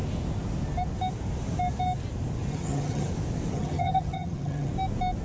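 Metal detector giving short beeps at one steady mid pitch, in clusters of two to four, as it passes over a coin target. Steady wind and surf noise runs underneath.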